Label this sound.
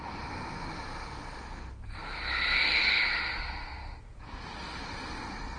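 breathing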